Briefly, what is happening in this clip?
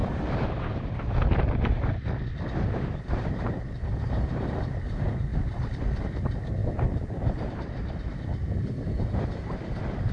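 Dirt bike engine idling close by, a steady rumble mixed with wind buffeting the microphone.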